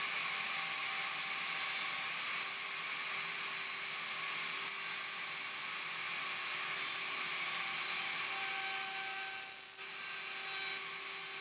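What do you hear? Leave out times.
Festool OF1010 plunge router running and cutting a quarter-inch groove into a white maple drawer side.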